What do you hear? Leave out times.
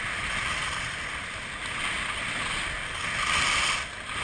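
Skis sliding and scraping over snow with wind rushing over the microphone.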